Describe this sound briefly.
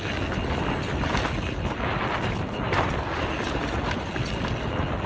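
Wind rushing over a chest-mounted phone microphone during a fast mountain-bike descent, with tyres rolling over a dirt trail and scattered short knocks and rattles from the Canyon Spectral enduro bike.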